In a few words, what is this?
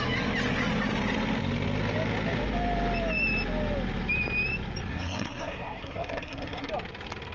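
tractor engine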